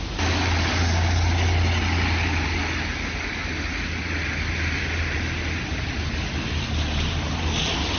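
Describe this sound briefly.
Road traffic on a wet street: tyres hissing on wet asphalt over a low engine rumble.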